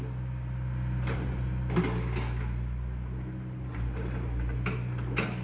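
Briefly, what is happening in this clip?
Volvo EC55 mini excavator's diesel engine running steadily with a low hum while the machine travels on its steel tracks and swings round, with repeated irregular metal clanks and knocks from the tracks and undercarriage.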